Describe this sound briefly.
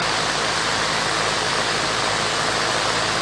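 Wall-mounted shutter exhaust fan running steadily.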